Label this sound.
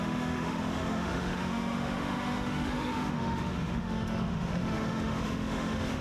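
race car engine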